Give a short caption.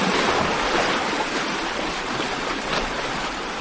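Small sea waves washing onto a pebble beach.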